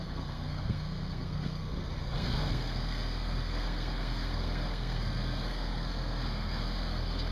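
Boat's outboard motor running steadily at low pitch, with wind and water noise on the microphone; the noise gets louder about two seconds in.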